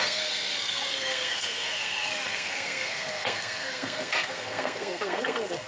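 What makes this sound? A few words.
hammer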